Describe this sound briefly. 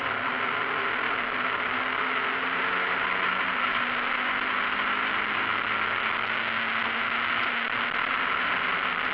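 Cockpit sound of a Mazda MX-5 race car's four-cylinder engine running steadily at speed, its pitch shifting only slowly, under a loud, even hiss of wind and spray from the wet track.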